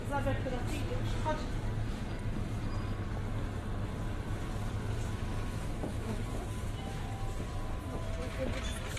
Poznan, Strzeszynska street, Galeria Podolany - shopping mall ambience
(binaural recording) walking around grocery store and the shopping mall. passing by refrigerator, escalators, hairdressers, restaurants, laundry. roland r-07 + luhd PM-01 bins)
16 September 2019, ~13:00